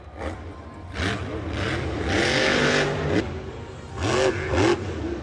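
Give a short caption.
Monster truck's supercharged V8 revving hard in repeated throttle blips, with two longer revs whose pitch rises and falls, as the truck drives, climbs and jumps.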